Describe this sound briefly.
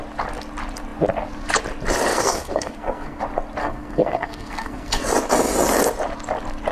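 Close-miked slurping of saucy noodles, about six long slurps spread through, with wet chewing and small mouth clicks between them over a faint steady hum.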